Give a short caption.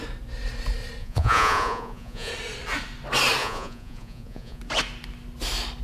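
A man breathing hard between efforts of a strenuous one-arm shoulder press.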